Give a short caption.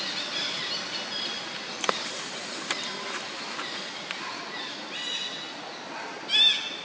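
Several short, high-pitched chirping calls over a steady outdoor background.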